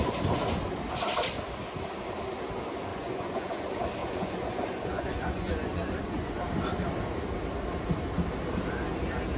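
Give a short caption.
Mumbai suburban electric local train running on the rails, heard from its open doorway: steady wheel-and-rail running noise with wind, and other trains passing on the next track.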